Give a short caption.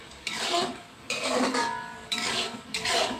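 Spatula scraping and clanking against a metal wok while stirring whole fish in a wet sauce.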